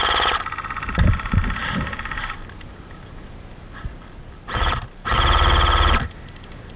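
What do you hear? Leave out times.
Electric airsoft rifle (AEG) firing full-auto.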